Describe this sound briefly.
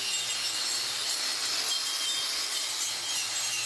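Stick-welding arc crackling and sizzling steadily as an electrode burns along an overhead weld joint.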